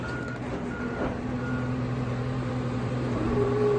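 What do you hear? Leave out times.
A John Deere 544K wheel loader's diesel engine running, with a reversing alarm beeping on and off at intervals. The sheet metal and glass of a 1981 Ford F-150 crunch loudly several times as the truck is pressed flat by the loader's bucket and the car crusher's lid.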